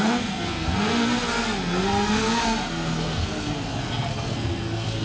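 Car engine revving up and down in several quick sweeps, then settling to a steady run about two and a half seconds in.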